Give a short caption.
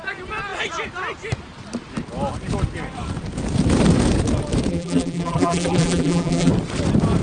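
Outdoor youth football match sound.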